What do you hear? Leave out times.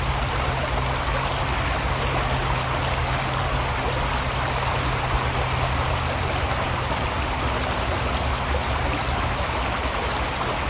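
A creek running steadily, an even rush of flowing water.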